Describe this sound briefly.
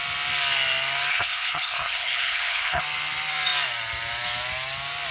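Engine-driven brush cutter running as it cuts weeds.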